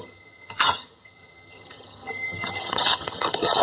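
Handheld camera falling over: one sharp knock about a second in, a near-silent gap, then rustling and scraping handling noise as it is picked back up.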